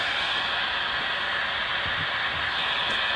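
Steady static-like hiss played through a smartphone speaker. It switches on abruptly just after the start. It is the spirit-board app's sound while it waits for the next letter to be spelled.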